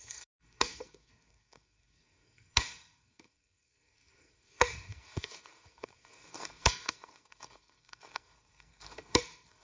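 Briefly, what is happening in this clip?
Long-handled adze chopping into a log to hollow it out for a wooden mortar.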